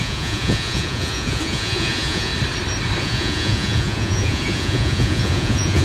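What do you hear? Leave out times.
Loaded coal train's hopper cars rolling past.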